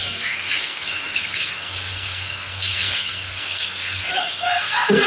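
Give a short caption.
Kitchen tap running steadily into a stainless steel sink, the water splashing over leafy greens as they are rinsed under it by hand.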